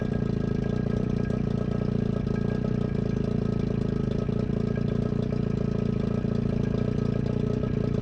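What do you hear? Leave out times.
1979 Johnson two-stroke outboard motor running steadily out of the water, on a garden-hose flush, after sitting unused for seven years.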